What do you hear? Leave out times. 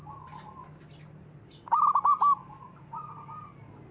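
Zebra dove (perkutut) cooing.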